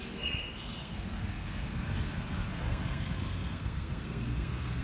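Outdoor ambience: wind buffeting the microphone as a low, uneven rumble, with one faint bird chirp about half a second in.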